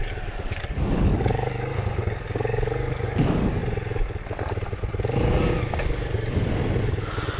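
Dirt bike engine running at low revs, the revs rising and falling in short throttle blips as the bike creeps down a steep rocky drop. Tyres and stones clatter and scrape, with a sharp knock about three seconds in.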